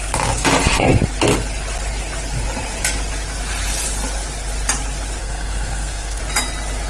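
A few sharp metal clinks and knocks between a half and one and a half seconds in, then a metal spatula stirring curry in a stainless-steel kadai with occasional light taps on the pan, over a steady low sizzle of the simmering curry.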